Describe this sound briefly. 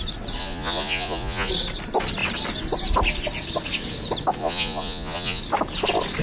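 Young chicks peeping: a continual run of short, high chirps, with occasional lower clucks from the mother hen.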